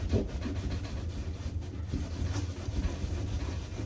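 Damp cotton washcloth rubbing soaked paper off a smooth gesso panel: soft, irregular scrubbing strokes, over a steady low hum.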